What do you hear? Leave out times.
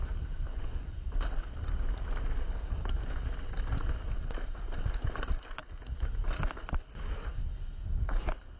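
Mountain bike riding fast on a dirt trail: wind buffeting the microphone over tyre noise.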